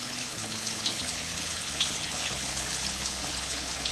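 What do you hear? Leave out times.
Corn and shrimp fritter batter deep-frying in a wok of hot oil as more batter is spooned in: a steady sizzle with sharp pops and clicks now and then.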